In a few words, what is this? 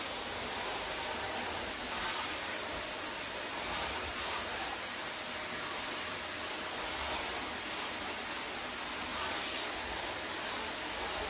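vacuum cleaner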